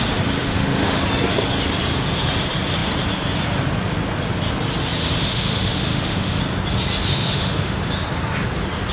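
Steady background rumble and hiss with a low hum, and a faint high buzzing that comes and goes; two short clicks near the end.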